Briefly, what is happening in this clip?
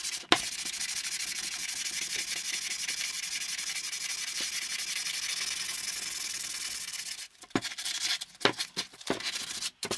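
A handheld rotary tool with a small wheel attachment running steadily against cast iron.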